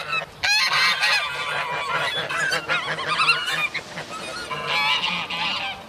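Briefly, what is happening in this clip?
A group of geese honking: many loud, overlapping honks follow one another almost without pause.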